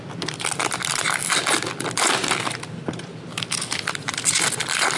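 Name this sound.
card pack wrapper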